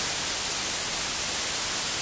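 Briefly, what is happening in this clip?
Loud, steady static hiss, strongest in the treble, unchanging throughout; no shots, voices or other sounds stand out through it.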